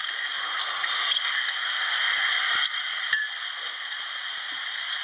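Steady loud hiss of background noise in a low-quality recording, with no speech.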